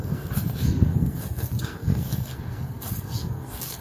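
Wind buffeting the microphone in an uneven rumble, with scattered crackles of footsteps on dry leaf litter and brush.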